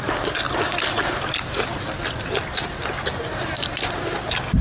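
Close-up eating sounds: irregular chewing, lip smacks and small crunches as grilled fish and pineapple are picked apart by hand and eaten. A low thump comes near the end.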